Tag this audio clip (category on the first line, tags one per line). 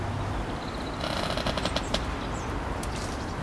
Soundscapes > Urban
traffic
residential
Field
recording
ambience
birds